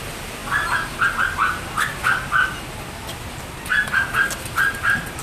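Animal calls: short, high-pitched notes repeated in quick runs of three to five, several runs in a row.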